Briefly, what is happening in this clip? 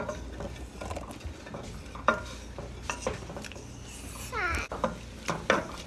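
Long wooden spoon stirring chopped garlic in olive oil in a stainless steel pot, knocking and scraping against the metal in irregular clicks.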